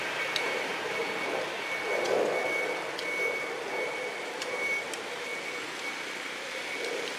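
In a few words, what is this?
vehicle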